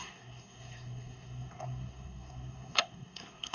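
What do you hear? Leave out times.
Near-quiet woods with a few isolated sharp clicks and crackles.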